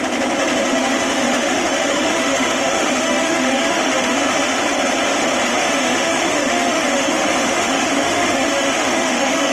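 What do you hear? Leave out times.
Steam traction engines running at a show, with a steady mix of machinery noise and background crowd chatter.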